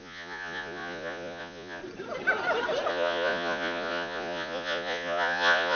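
Studio audience laughing: a few chuckles at first, then widespread laughter from about two and a half seconds in, growing louder toward the end.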